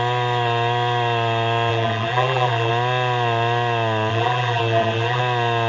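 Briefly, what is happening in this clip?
Large two-stroke chainsaw running hard while cutting into a buttressed merbau trunk, its engine note wavering up and down as the bar loads in the cut.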